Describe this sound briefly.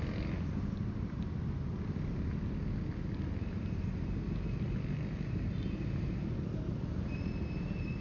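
Steady low rumble of city street ambience and traffic, heard on a walking handheld recording.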